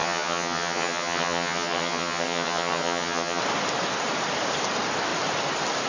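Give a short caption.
Heavy rain falling, a dense, steady hiss with no single drops or thunder standing out.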